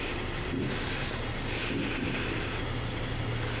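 Heavy breathing through the nose close to the microphone, a couple of hissy breaths, over a steady low hum.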